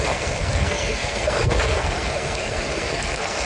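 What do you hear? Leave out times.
River water flowing steadily.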